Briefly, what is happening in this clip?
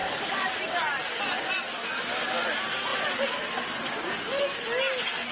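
Crowd chatter: many people talking at once, with no single voice standing out.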